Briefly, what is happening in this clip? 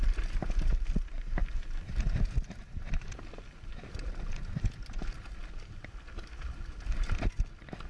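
Mountain bike riding fast down a rough gravel track: tyres crunching over stones, the bike rattling and knocking over bumps, and wind rumbling hard on the camera's microphone.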